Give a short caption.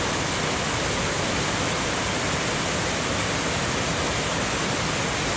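Waterfall pouring over wide rock ledges in a creek: a steady, unbroken rush of water.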